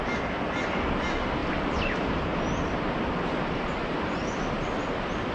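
Birds calling at dawn, with short high chirps and a single falling whistle about one and a half seconds in, over the steady rush of gentle surf.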